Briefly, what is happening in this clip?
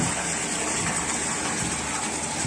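Steady rush of water from a wastewater filter-press treatment machine, with filtrate pouring from its row of outlet taps into the collection trough and the machine's pump running underneath.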